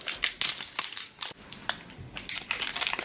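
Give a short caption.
Wrapping of an LOL Surprise Confetti Pop ball being crinkled and peeled open by hand.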